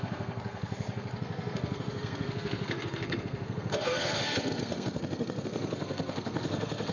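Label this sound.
small engine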